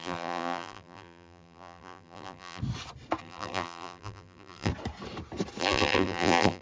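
Hard plastic and cardboard packaging being handled: rubbing and scraping of the hat press's plastic base against its box, with scattered light clicks. Near the end comes a louder cluster of knocks and scrapes.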